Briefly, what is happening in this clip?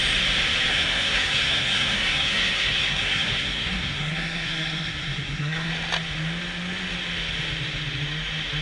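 Snowmobile engine running on the move, its pitch stepping up and down again and again as the throttle changes, over a steady high hiss.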